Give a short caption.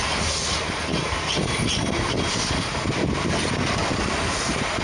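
Talgo passenger coaches rolling past at close range: a steady running rumble with repeated clacks of the wheels over the rail joints.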